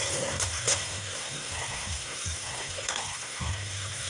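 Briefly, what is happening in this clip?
Cut-up chicken, feet included, sizzling in a hot wok over a wood fire.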